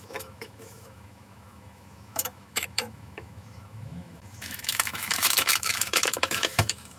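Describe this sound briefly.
Kitchen knife chopping leafy herbs on a wooden cutting board.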